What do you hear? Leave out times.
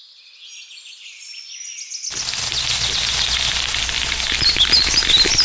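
Outdoor woodland ambience with small birds chirping.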